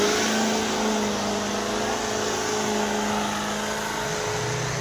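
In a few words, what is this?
truck engine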